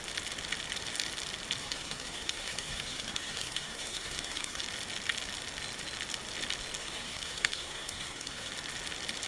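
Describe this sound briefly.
Underwater ambience picked up by a diving camera: a steady, faint crackle of many tiny clicks over a hiss, with no single event standing out.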